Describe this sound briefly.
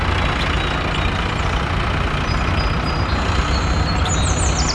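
Tractor engine running steadily.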